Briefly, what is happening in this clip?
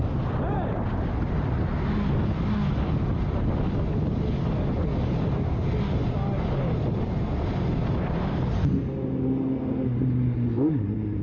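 Motorcycle riding at highway speed, its engine running under heavy wind rush on the helmet microphone.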